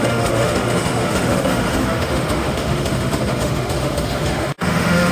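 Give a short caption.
Vehicle engines running at close range.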